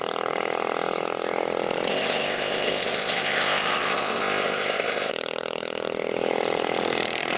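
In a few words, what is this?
go-kart engine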